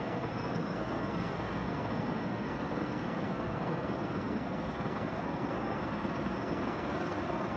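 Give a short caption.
Sikorsky S-64 Skycrane heavy-lift helicopter flying, a loud steady rotor and engine noise.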